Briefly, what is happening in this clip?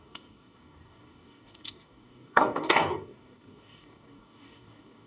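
A Super Air Amplifier being taken apart with a hook spanner wrench.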